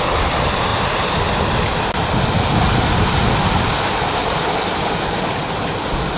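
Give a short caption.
Small waterfall pouring into a rock pool: a steady rush of water.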